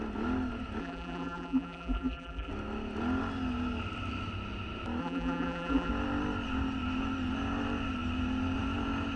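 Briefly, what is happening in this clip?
Can-Am Renegade 1000 XXR's V-twin engine running hard on a mud trail, heard from on board the ATV; its note rises and falls over and over as the throttle opens and closes, over a steady low rumble and a steady high whine.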